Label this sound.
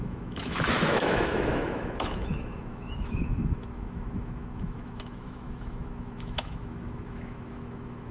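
shotgun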